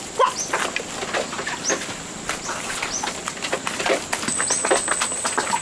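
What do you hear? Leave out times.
Hands pressing and patting wet clay and grass onto a woven bamboo roof.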